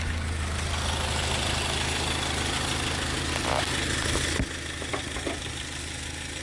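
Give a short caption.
2010 Acura TSX engine idling steadily, a low hum.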